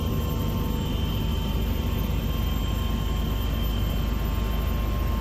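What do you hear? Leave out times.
Steady engine drone inside a small aircraft's cabin in flight: a deep, even rumble with a few steady whining tones over it, unchanging throughout.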